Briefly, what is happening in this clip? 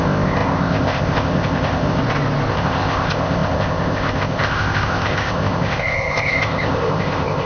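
Subaru Impreza R4 rally car's turbocharged flat-four engine running loud inside the cabin, holding a fairly steady pitch with small steps rather than big revs, over road and drivetrain noise.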